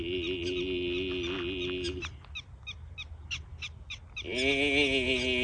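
Mongolian-style throat singing: a low droning voice with a bright ringing overtone band held high above it, the pitch wavering slightly. It breaks off a little over two seconds in and resumes about four and a half seconds in, and short ticks, about four a second, fill the gap.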